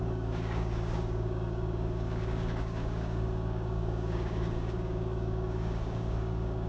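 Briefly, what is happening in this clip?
Kubota KX040 mini excavator's diesel engine running steadily at high working revs while its Brush Hound FX-26 mulcher head chews small sucker growth.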